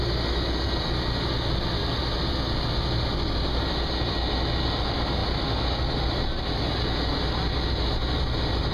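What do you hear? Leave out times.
Propeller airplane's engine running steadily at low power, heard from inside the cockpit as a constant drone with a steady low hum and a faint high whine.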